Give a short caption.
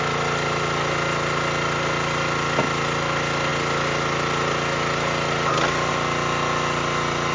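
Small gasoline engine of a hydraulic log splitter running steadily, with a few short knocks and a brief shift in its sound as the ram works through a round.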